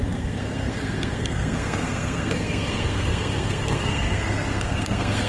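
Steady low rumble of outdoor background noise with no distinct events.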